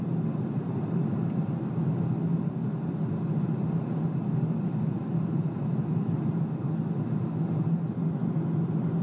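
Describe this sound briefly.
Cabin noise of a passenger aircraft in flight: a steady, unbroken drone of engines and rushing air with a low hum.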